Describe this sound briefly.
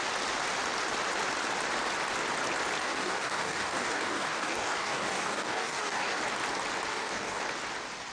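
A large audience applauding.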